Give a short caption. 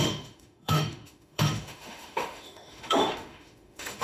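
Hammer striking a steel chisel held against a masonry wall, chipping out a duct opening.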